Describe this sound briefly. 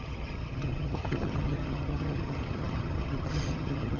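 Riding sound from a mountain bike on a trail: a steady wind rush and low rumble on the microphone, with clattering and knocks from the bike over rough ground.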